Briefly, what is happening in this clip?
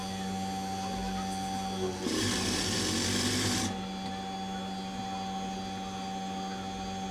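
Juki industrial sewing machine: a steady motor hum.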